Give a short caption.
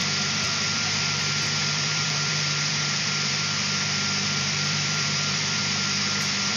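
Automatic shot blasting machine for steel bars running.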